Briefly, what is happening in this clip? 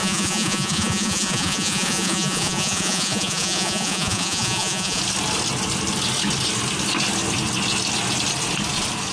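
Water jets of a bottle washing machine spraying up through the bottle nozzles inside the machine's cover: a steady hiss of spray with a low hum beneath.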